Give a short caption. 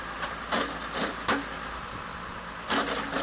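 Heavy diesel engine of a lorry or excavator running steadily, with scattered sharp knocks and clatters of stones and tools in the trench.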